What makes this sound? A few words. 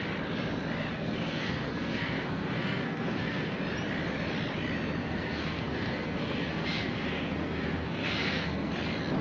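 birds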